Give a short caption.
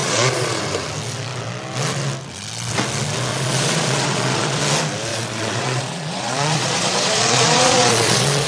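Several compact demolition derby cars' engines running hard at once, revving up and down over and over as they drive and ram in the mud.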